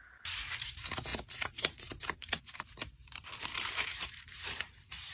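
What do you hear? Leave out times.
Close-up handling of paper and tape: rustling, sliding and tearing of paper and washi tape in many short strokes as an item is wrapped and an envelope is taped shut.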